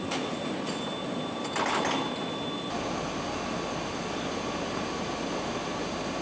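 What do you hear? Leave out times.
Car assembly-line machinery running steadily.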